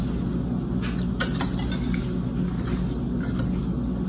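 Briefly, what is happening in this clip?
Wire whisk clinking against the sides of a stainless steel saucepan while stirring hot chocolate with a softening chocolate tablet, a scatter of light, irregular ticks.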